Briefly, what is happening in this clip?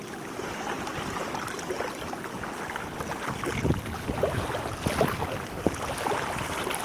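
Small waves lapping and washing onto a sandy shore, a steady splashing wash that swells and eases irregularly.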